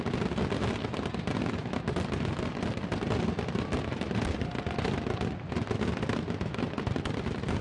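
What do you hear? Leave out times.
Fireworks display: a dense, unbroken barrage of aerial shell bursts and crackling, many reports overlapping with no pause.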